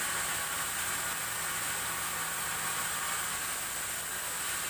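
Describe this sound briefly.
Sawmill band saw running steadily with a constant high whine.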